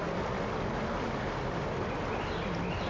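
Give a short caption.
Steady rushing of a creek running high with rainfall runoff.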